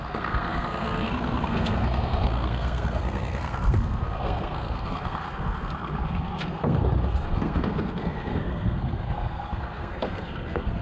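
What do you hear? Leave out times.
Steady low rumble of a small fishing boat at sea, with water and wind noise, under scattered light clicks and taps from hands handling fishing line and baiting a hook.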